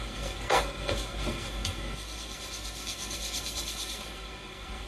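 A wooden spatula spreading tomato sauce across a disposable aluminium foil tray: soft rubbing and scraping, with a sharp knock near the start and a few lighter taps after it.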